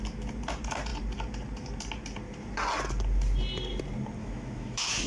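Small clicks, taps and a scrape of hands and a small tool working on the aluminium bottom cover of an HP 450 G6 laptop during reassembly. About five seconds in comes a louder clatter with a low knock as the laptop is handled.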